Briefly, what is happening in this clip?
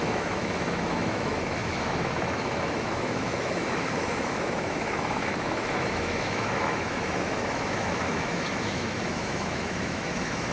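Army Black Hawk twin-turbine helicopters running loud and steady at close range, with rotor and engine noise filling the air without letup.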